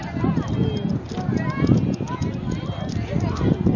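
Children's voices calling and chattering some way off, too distant to make out words, with scattered light clicks and knocks.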